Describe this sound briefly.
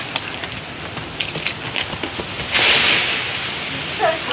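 Dry leaves in a raked leaf pile rustling and crackling as someone moves through them.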